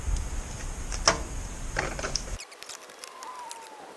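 A few sharp clicks and knocks from hand work on a boat's stiff rubber rub rail, over a low rumble. After a cut the sound turns quieter, with a faint falling whistle near the end.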